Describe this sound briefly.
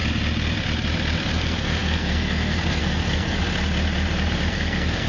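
Suzuki GSX-R1000's inline-four engine idling steadily.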